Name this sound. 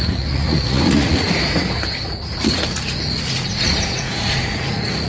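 cricket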